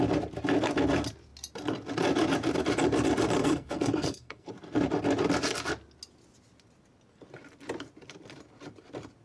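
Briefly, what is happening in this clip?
Keyhole saw blade scraping and rasping at the model mountain's scenery shell in three long bouts of quick strokes, clearing away a leftover piece.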